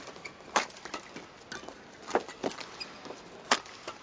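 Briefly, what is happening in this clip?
Badminton rally in men's doubles.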